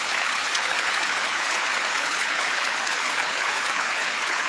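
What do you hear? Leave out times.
A large audience applauding: dense, steady clapping that has built up just before and holds at an even level.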